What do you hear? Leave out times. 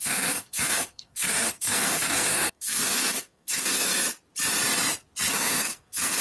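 A cloth rubbing quickly over small sheet-metal toy wheels in short repeated strokes, degreasing them.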